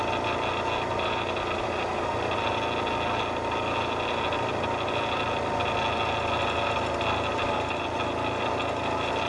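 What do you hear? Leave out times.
Vehicle engine running steadily while driving slowly along a dirt trail.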